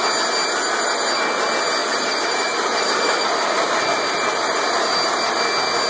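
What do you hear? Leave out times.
Handheld leaf blower running steadily: a continuous rush of blown air with a steady high whine from the fan.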